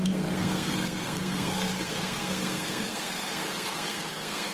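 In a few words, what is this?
griddle sizzling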